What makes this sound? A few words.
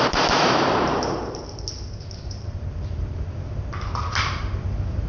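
pistol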